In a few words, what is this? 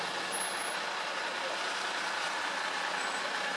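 vehicle engine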